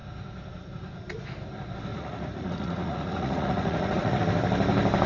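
A motor vehicle engine growing steadily louder, as if approaching, with a fast even pulse that becomes clearer in the second half.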